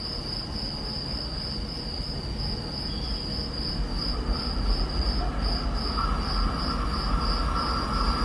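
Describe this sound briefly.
Crickets chirping in a steady, even pulse.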